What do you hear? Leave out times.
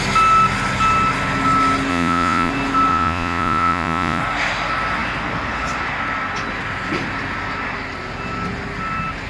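Case 721F wheel loader's 6.7-litre turbocharged six-cylinder diesel running while its backup alarm beeps steadily.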